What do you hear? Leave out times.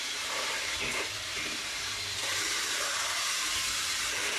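Hand-held electric mixer running, its beaters whirring through thick chocolate cake batter in a plastic bowl as crushed Oreo cookies are mixed in. Louder scraping comes and goes irregularly as the beaters work through the batter.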